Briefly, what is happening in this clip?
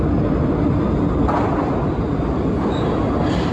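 R62 subway train of the 3 line rumbling into an underground station.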